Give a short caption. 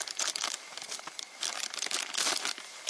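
Clear plastic bag of dumplings crinkling as it is handled and opened, in repeated bursts with small clicks and rustles.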